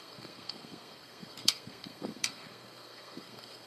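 A few scattered sharp clicks and ticks from a tabby kitten eating a cracker on a metal mesh table, heard over a steady faint hiss.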